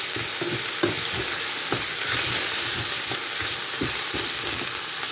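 Basmati rice frying in hot oil with onion and whole spices in a pot: a steady sizzle, with the rice being stirred and scraped and a few sharp knocks against the pot.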